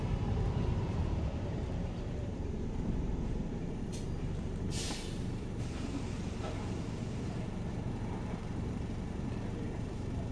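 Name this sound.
bus engine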